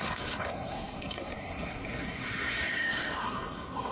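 A few scattered hand claps, then one high-pitched voice call that rises and falls over about two seconds and is loudest about three seconds in.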